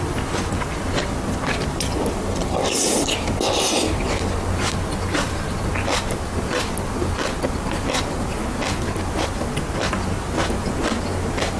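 Close-miked wet chewing of saucy braised meat strips, with a steady run of small mouth clicks and smacks and two louder noisy bursts about three seconds in, over a low steady hum.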